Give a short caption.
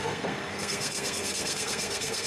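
Small hand-held soft wire brush scrubbing hardened old silicone sealant off the aluminium flange of an oil sump, in quick back-and-forth scratchy strokes.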